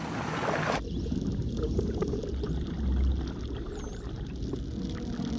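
Surface water lapping for about a second, then underwater sound: a low bubbly rumble, loudest around three seconds, with faint high dolphin whistles, one gliding down in pitch about four seconds in.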